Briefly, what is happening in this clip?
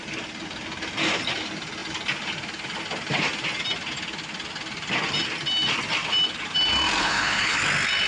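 Diesel dump truck engines running at low speed on a muddy track.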